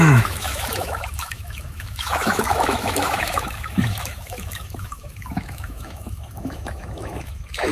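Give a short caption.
Shallow canal water trickling and splashing as hands grope through it for freshwater prawns, with a few short, louder sounds scattered through it.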